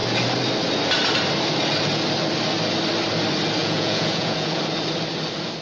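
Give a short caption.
Oil drilling rig machinery running.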